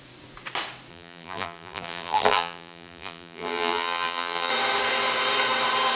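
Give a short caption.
A few sharp knocks against the steel mixing bowl.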